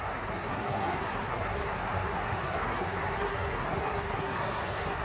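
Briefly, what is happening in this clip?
Steady distant city traffic rumble, with a faint steady hum under it.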